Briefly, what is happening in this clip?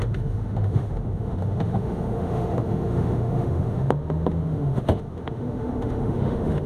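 A car driving on a rough dirt track, heard from inside the cabin: a steady engine and road hum with scattered knocks and rattles.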